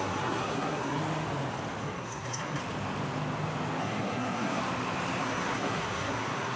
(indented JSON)
{
  "title": "Av Calle, Bogotá, Colombia - Main street in North Bogota",
  "date": "2021-05-18 18:00:00",
  "description": "Main street of North Bogotá, this place has a busy environment, it's a road where cars, motorcycles, buses and people who pass by. You can hear the engines, braking, whistling of each passing vehicle, you can also feel how they pass in different directions. Recorded at 6pm with a zoom h8 recorder with stereo microphone, xy technique.",
  "latitude": "4.70",
  "longitude": "-74.04",
  "altitude": "2555",
  "timezone": "America/Bogota"
}